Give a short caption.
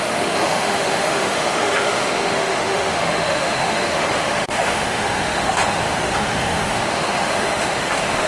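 Heavy vehicle engine running steadily and loudly with a wavering hum.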